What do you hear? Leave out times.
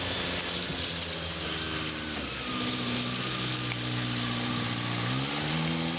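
Gritting truck's engine running as it drives off.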